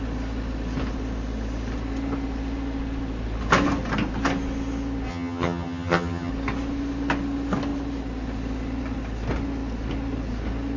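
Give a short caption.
Caterpillar backhoe loader's diesel engine running steadily under hydraulic load, its pitch dipping and rising slightly as the boom and bucket work. About a dozen sharp metallic clanks and knocks from the digging arm and bucket are scattered through it.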